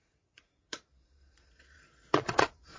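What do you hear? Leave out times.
A blush compact and makeup brush being handled: a couple of sharp clicks.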